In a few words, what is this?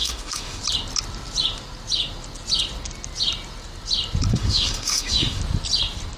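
sparrow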